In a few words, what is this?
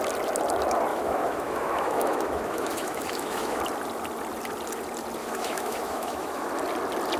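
jet engine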